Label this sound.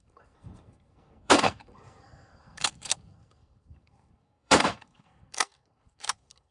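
shotgun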